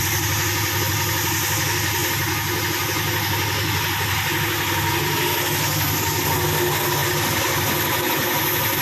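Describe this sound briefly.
Air compressor running steadily, with a loud hiss of compressed air through a paint spray gun.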